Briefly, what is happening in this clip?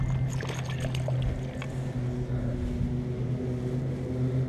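Steady low motor hum holding one pitch.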